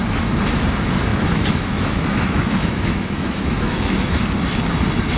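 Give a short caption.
Intermodal freight train's wagons rolling past.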